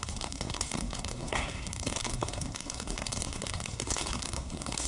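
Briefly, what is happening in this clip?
Wood fire on a bed of embers crackling and popping.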